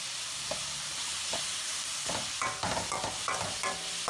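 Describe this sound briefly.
Beef and carrots sizzling in a steel wok as they are stir-fried.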